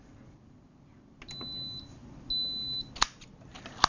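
Pampered Chef Quick Cooker's control panel beeping twice, two short high beeps about a second apart as it is switched to the sear setting. Then two sharp knocks of a chicken-shredding tool against a glass bowl.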